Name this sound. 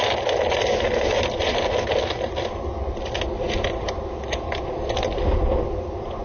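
tapping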